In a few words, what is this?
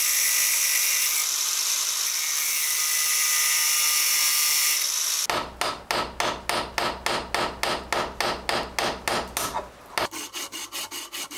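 knife sharpening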